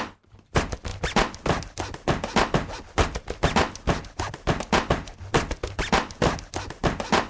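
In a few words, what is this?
clicking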